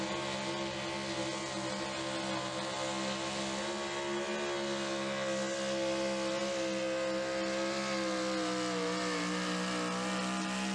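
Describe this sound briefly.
Super stock 4x4 pulling trucks' engines screaming at full throttle while dragging the pulling sled.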